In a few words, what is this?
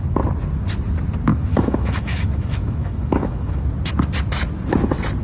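tennis racket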